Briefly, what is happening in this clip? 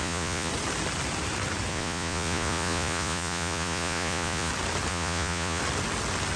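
Torrential rain pouring steadily onto a flooded street and pavement, a dense, unbroken hiss of heavy rain.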